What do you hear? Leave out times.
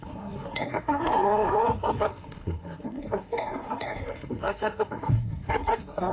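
Several domestic hens clucking, short calls following one another throughout.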